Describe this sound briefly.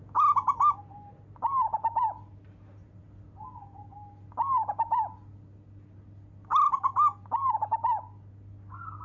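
Zebra doves (perkutut) cooing.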